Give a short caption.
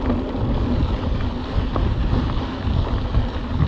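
Mountain bike riding down a rough gravel road, its tyres crunching and the bike rattling and knocking over the bumps with its front suspension fork locked out, under heavy wind buffeting on the microphone.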